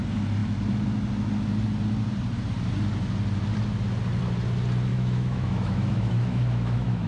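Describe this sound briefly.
Off-road vehicle engines running steadily at low revs as they ford a shallow river, a constant low drone.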